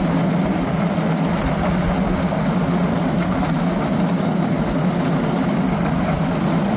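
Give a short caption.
Railcart engine running steadily as the cart travels along the rails, an unbroken hum with a steady low drone and noise over it.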